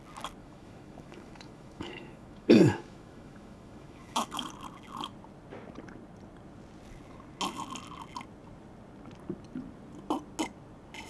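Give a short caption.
A person sipping a drink from a glass, with short slurps, swallows and small clicks. Several brief throaty burp-like sounds fall in pitch.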